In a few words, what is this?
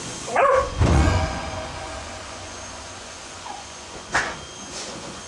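dog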